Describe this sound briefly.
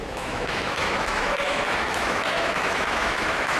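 Audience applauding.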